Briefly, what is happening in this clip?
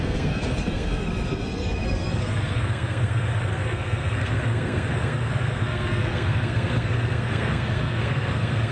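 Freight cars rolling past on the rails.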